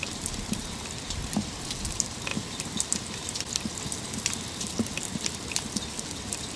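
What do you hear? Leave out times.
Steady rain falling, with many individual drops striking close by as short sharp ticks and splashes on a wet railing.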